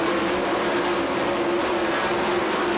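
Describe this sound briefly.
A pack of 410 sprint cars racing on a dirt oval, their methanol-burning 410 cubic-inch V8 engines running hard together in a loud, continuous din.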